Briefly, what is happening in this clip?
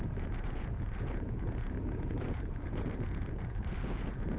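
Steady wind noise buffeting the microphone, with frequent small rattles and clicks throughout.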